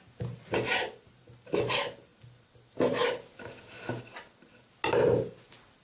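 Kitchen knife cutting through a rolled filo-pastry (yufka) cheese log and knocking on a bamboo wooden cutting board. Short, irregular cuts come one after another, with a louder knock about five seconds in.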